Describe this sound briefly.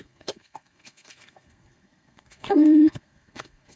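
Stiff photocards clicking and sliding against each other as they are flipped through in a hand-held stack.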